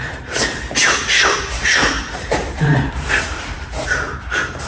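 A man's short, sharp exhalations, one hissed out with each punch as he throws boxing combinations, coming in quick pairs.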